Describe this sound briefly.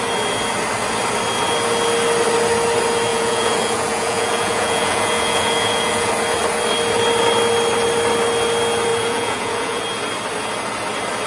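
Two upright vacuum cleaners, a Shark Rotator Pro Lift-Away and an older Eureka, running together at full power with a steady whine.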